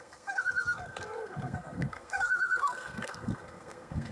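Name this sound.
common loon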